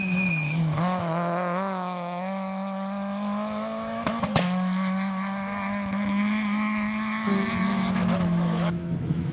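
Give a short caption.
Rally cars driven hard along a stage, engines revving up and dropping repeatedly through gear changes and braking, with a few sharp cracks.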